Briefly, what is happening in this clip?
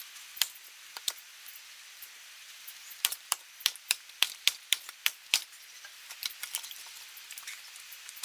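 Firewood being split by hand: birch logs struck and split apart on a chopping block, giving many sharp cracks and knocks in irregular bunches with short pauses between.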